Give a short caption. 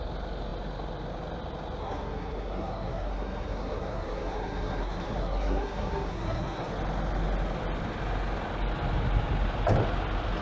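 Truck and van engines running close by, a steady low rumble.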